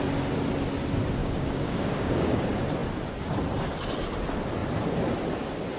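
Steady rain with a low rumble of thunder underneath.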